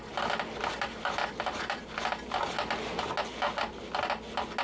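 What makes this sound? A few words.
cloth rubbing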